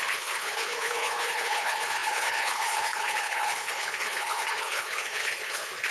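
Audience applauding, dense clapping with a few long cheering calls held over it.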